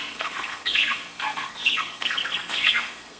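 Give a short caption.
Caged budgerigars chattering.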